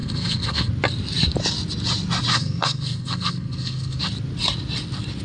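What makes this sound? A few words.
mortar and pestle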